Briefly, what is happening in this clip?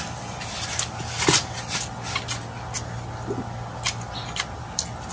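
Close-up eating sounds.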